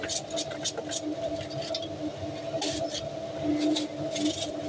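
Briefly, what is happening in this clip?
Kitchen knife cutting an apple held in the hand into small pieces: short crisp clicks.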